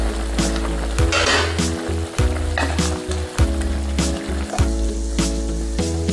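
Drumstick curry bubbling and sizzling in a clay pot while a wooden spoon stirs it, with repeated light clicks and scrapes against the pot; the loudest scrape comes about one and a half seconds in.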